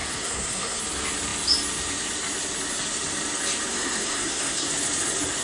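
ILIFE V50 Pro robot vacuum running: a steady fan whir and hiss, with one short high chirp about one and a half seconds in.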